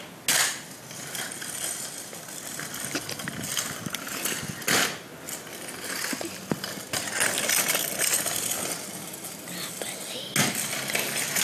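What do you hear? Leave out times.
MGP stunt scooter rolling and clattering on rough concrete.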